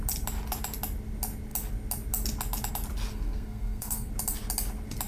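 Irregular light clicking of a computer keyboard and mouse, several clicks a second, over a faint steady low hum.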